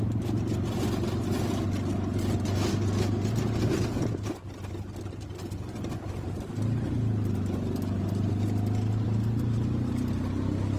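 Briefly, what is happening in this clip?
Engine of the small motor vehicle being ridden, heard from on board, running steadily under way.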